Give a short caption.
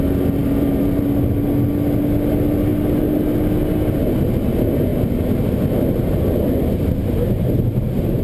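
Nissan GT-R's twin-turbo V6 heard from inside the cabin, accelerating with its pitch climbing slowly.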